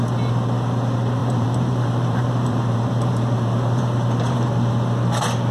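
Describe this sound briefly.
A steady low hum.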